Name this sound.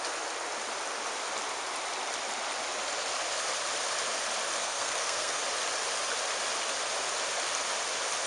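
stream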